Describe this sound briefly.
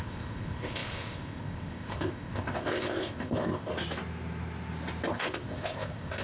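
Scattered clicks, clatters and knocks of tools being rummaged through as a wrench is fetched.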